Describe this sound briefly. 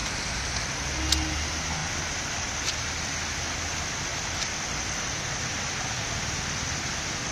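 Storm water rushing steadily into a lake, a constant even wash of noise.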